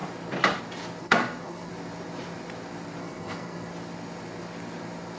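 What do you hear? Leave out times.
A few sharp knocks and clacks of kitchenware being handled.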